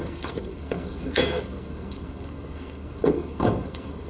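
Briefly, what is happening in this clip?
Wooden spoon stirring beef strips in a metal pot, with scattered scrapes and knocks against the pot.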